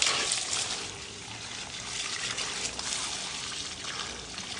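Water running out of a garden hose, trickling and splashing onto soil and potted plants, a little louder in the first half second.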